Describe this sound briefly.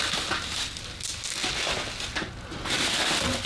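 Bubble wrap and plastic packaging crinkling and rustling as it is handled and pulled from a cardboard box.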